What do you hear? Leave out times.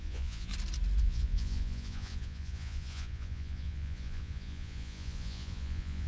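Car driving, heard from inside the cabin: a steady low engine and road rumble.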